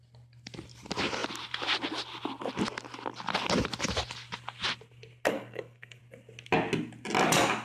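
Handling noise: a hand rubbing and knocking against the camera close to the microphone, with irregular thunks and scrapes. It is busiest from about one to four seconds in and flares again near the end, over a low steady hum.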